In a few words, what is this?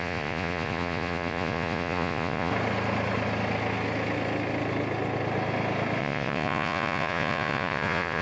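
tractor engine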